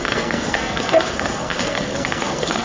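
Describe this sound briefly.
Rustling and scraping of burlap sacks being handled and pulled open on snow, with scuffing footsteps, under faint background voices.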